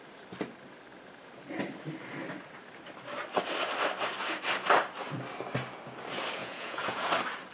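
A small glass jar being handled and rubbed with a paper towel: irregular papery rustling and rubbing, with one sharp knock about four and a half seconds in, the loudest sound.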